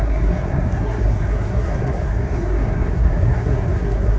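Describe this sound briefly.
Inside a Suzuki S-Cross driving on a rutted dirt track: a steady low rumble of the engine and of the tyres and suspension working over the ruts.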